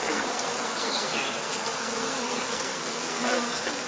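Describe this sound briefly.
Honey bee swarm buzzing: a steady, dense hum from the wingbeats of many bees clustered together.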